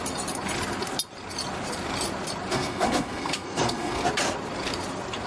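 Fire truck engine running steadily, with several sharp knocks and clanks of equipment being handled between about two and a half and four seconds in.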